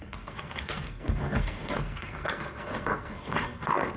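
Cardboard retail box being opened by hand: the end flap is lifted and the box turned over, with irregular scrapes, rustles and taps of card, louder near the end.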